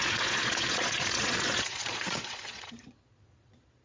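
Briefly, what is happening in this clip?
Breaded chicken strips deep-frying in vegetable oil.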